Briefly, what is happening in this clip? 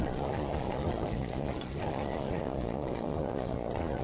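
John Deere 6155R tractor's six-cylinder engine running steadily as it pulls a disc slurry injector fed by a drag hose, with a heavy wind rumble on the microphone.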